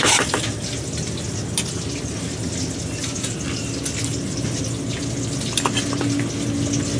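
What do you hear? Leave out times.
Metal ladle clinking and scraping in a stainless steel pot, and a cleaver knocking on a wooden chopping board: scattered sharp clicks.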